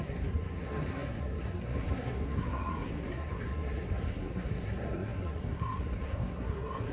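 Freight cars rolling slowly past: a steady rumble of steel wheels on the rail, with a few short, faint squeals.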